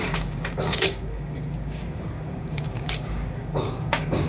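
A few light metallic clinks and taps of tools and engine parts being handled during engine assembly, over a steady low hum.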